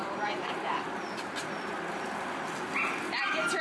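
Steady outdoor background noise, then a person's voice starting about three seconds in.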